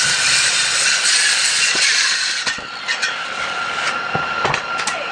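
Handheld electric circular saw cutting through a wooden board, then running free with a steady whine once the cut is through, and stopping near the end. A few wooden knocks as the boards are handled.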